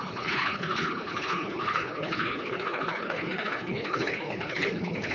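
Diesel engines of a JCB 3DX backhoe loader and a Farmtrac tractor running, a steady, uneven mechanical noise.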